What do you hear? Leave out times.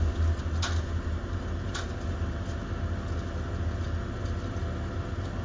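Large engine idling steadily with a low rumble.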